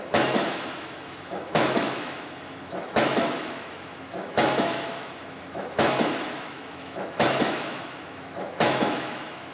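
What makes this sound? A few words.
pile driver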